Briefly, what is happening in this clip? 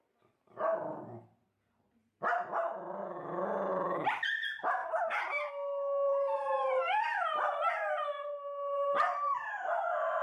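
Tibetan Terrier howling.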